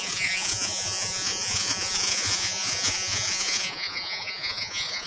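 Insects chirping in a steady high-pitched drone; about three and a half seconds in, a rhythmic pulsing call joins in and carries on.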